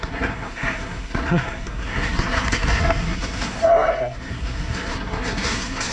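Mountain bike riding down a wet, muddy downhill trail, with steady wind and rain noise on the camera microphone. About three and a half seconds in, a disc brake gives a brief, steady, horn-like squeal, as wet brakes do under hard braking.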